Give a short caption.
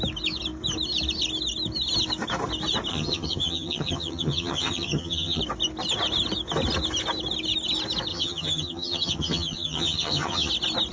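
A brooder full of 19-day-old chicks peeping without pause, many high, short chirps overlapping, with scattered ticks of beaks pecking at feed and a steady low hum underneath.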